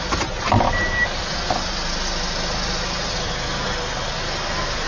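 Car engine idling, heard inside the cabin as a steady low hum. A few clunks come in the first second, the loudest under a second in, followed by one short beep.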